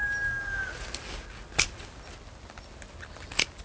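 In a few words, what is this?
rooster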